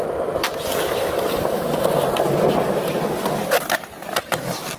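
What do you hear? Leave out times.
Skateboard wheels rolling over smooth concrete, broken by repeated sharp clacks of the board popping and landing.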